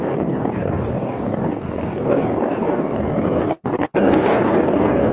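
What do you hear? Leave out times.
Wind rushing over the microphone of a motorcycle riding at speed, mixed with the bike's engine and road noise.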